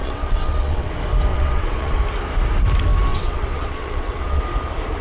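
Airbus A350-941's Rolls-Royce Trent XWB jet engines running at taxi power: a steady low rumble. A faint beeper sounds about once a second, like a vehicle's reversing alarm.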